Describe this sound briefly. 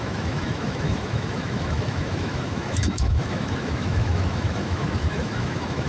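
Car driving through city traffic, heard from inside the cabin as a steady engine and road-noise rumble, with a couple of brief knocks along the way.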